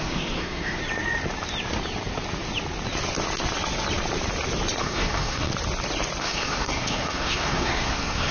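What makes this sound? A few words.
spatula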